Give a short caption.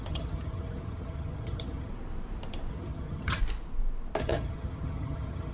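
Scattered clicks of a computer keyboard and mouse: separate keystrokes and clicks.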